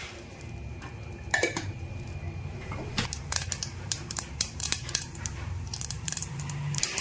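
Mustard seeds popping in hot melted butter in a pressure cooker: scattered sharp pops at first, coming thick and fast from about three seconds in.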